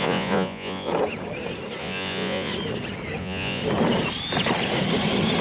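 Radio-controlled monster trucks racing on a dirt course, their electric motors whining, with a few knocks as they run over ramps and the dirt jump.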